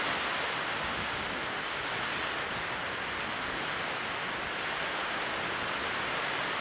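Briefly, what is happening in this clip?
Small waves breaking gently on a calm sea at low tide, far out across the wet sand flats: a steady wash of surf that swells and eases slowly.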